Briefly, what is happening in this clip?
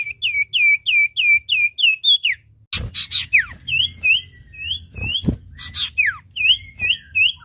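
Common iora calling.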